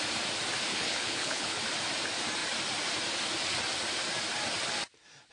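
Waterfall: a steady, even rush of falling water that cuts off suddenly about four and a half seconds in.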